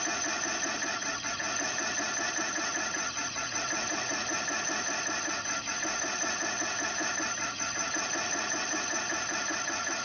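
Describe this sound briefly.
Chinese mini lathe running at about 350 RPM, its HSS slitting saw cutting a cross slot in a brass bar: a steady, even machine whine and hum made of several tones, with a faint slow pulse.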